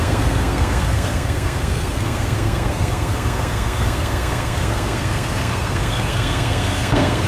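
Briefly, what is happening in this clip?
Heavy diesel earthmoving machinery running steadily, a low rumble throughout.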